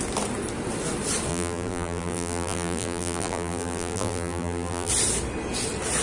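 Dry sand-and-cement crumbs falling and sifting onto a heap of dry powder, a soft gritty hiss with a few small ticks. Near the end, a hand brushes across the powder in two short gritty swishes.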